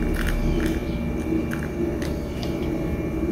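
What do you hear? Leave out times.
Hot tea poured from a pan into a ceramic mug: a faint trickle and splash, with a few small clicks scattered through.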